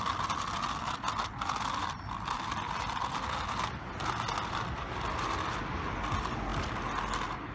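A toddler's small bicycle with training wheels rolling along a tarmac path, its wheels and stabilisers making a continuous rattling, clicking whir.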